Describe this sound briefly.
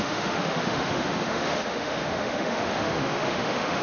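Small ocean waves breaking and washing up a sandy beach: a steady rush of surf.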